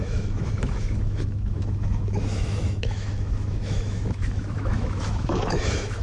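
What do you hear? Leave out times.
Kayak paddle strokes splashing in the water, with water washing past the hull between strokes.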